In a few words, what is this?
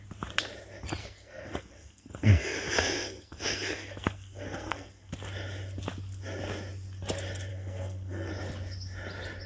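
footsteps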